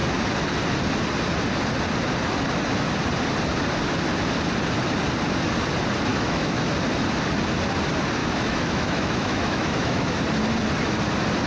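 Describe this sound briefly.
Whitewater rapids and a low waterfall on a river: a steady, unbroken rush of water.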